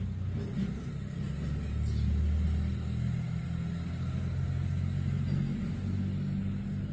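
A low, steady engine rumble, loudest about one and a half to two and a half seconds in.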